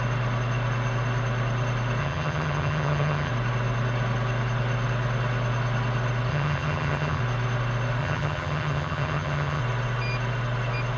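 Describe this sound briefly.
Metal lathe running with a steady low hum, its chuck spinning while the cutting tool turns down a bar of steel.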